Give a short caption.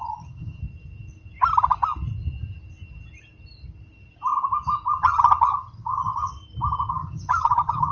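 Zebra dove cooing.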